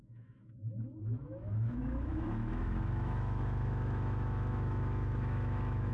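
Electric motor and propeller of a Pipistrel Taurus electric self-launching glider spinning up as power is added, a rising whine over about two seconds, then running at a steady hum.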